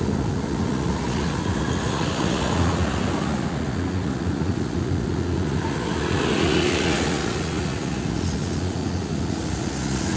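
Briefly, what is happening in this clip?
Steady engine and road noise from the moving vehicle that carries the camera. Other vehicles passing rise and fade as brief swooshes several times.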